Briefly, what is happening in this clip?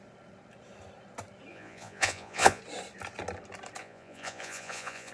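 Irregular knocks, clatters and rustles of packages and food being handled on a kitchen countertop.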